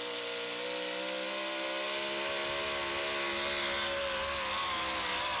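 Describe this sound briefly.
Modified 4x4 pulling truck's engine at full throttle on a pull. After a low rumble.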